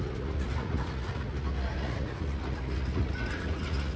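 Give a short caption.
Freight train of tank cars rolling past, a steady rumble of wheels on rail.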